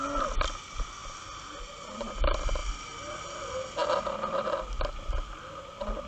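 Underwater sound of a fluke rig and its camera being dragged over a shell-covered bottom: short low rumbles and several sharp knocks as the rig bumps along, with faint wavering tones that rise and fall.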